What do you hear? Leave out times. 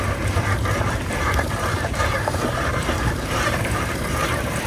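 Bicycle riding along a paved street: steady rolling noise from the tyres and drivetrain.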